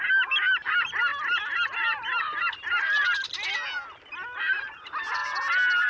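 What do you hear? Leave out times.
A flock of gulls calling, with many cries overlapping.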